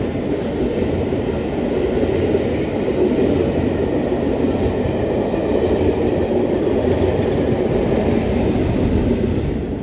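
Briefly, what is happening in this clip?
GWR Castle class four-cylinder 4-6-0 steam locomotive 7029 Clun Castle passing under steam.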